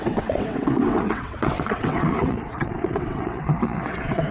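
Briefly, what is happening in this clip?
Skateboard wheels rolling over a concrete skatepark floor, with a series of sharp wooden clacks of boards popping and slapping down.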